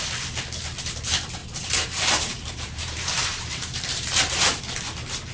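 Foil trading-card pack being torn open by hand, its wrapper crinkling in a series of short rustles and tears, over a steady low hum.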